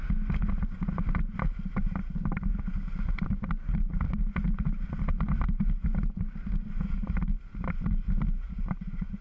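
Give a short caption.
Skis scraping and chattering over hard, tracked-up snow, with many sharp clicks from the edges, under a heavy low rumble of wind on the camera's microphone.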